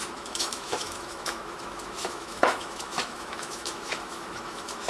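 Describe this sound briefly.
Deviant Moon tarot cards being shuffled and drawn by hand: soft, irregular card flicks and taps over a faint steady hum.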